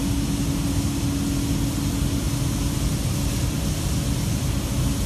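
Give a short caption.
Machinery of a PET bottle recycling washing line running.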